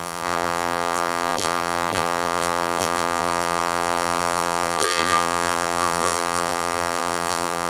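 Metal dog bowl clanking once as it is picked up off the ground, with a short metallic ring, about five seconds in. A few light clicks and taps come before it.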